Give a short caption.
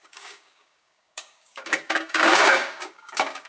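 Tins of tuna clinking and clattering against each other and against a clear plastic storage canister as they are dropped in and stacked.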